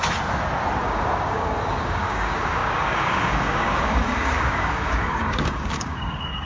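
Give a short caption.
A car passing on the street.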